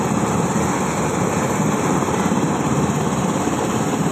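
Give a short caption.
Military helicopter's engine and rotor running steadily and loudly.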